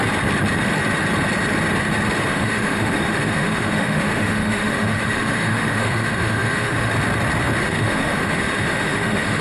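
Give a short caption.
Onboard sound of a 120 Champ Lite dirt racing car under way on the track: its small engine runs hard and steady with a constant rushing noise over it, without clear revving up or down.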